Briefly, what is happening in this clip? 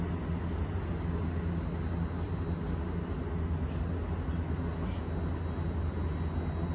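Running noise inside a JR West 223 series 2000 electric multiple-unit motor car (MoHa 222) travelling at speed: a steady, loud rumble of wheels on rail.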